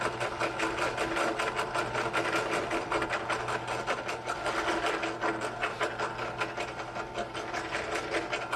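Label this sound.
drill press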